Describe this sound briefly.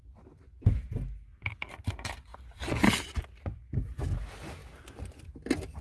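Scattered clicks, rustles and scraping of hands working plastic wiring connectors, trim and carpet under a car's dashboard.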